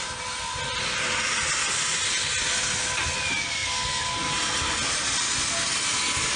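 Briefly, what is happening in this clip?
Nickel Plate Road 765, a Lima-built 2-8-4 Berkshire steam locomotive, blowing steam from its open cylinder cocks while moving slowly.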